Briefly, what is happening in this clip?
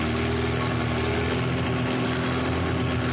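Longtail boat's engine running loud and steady at an even pitch, heard from on board the boat.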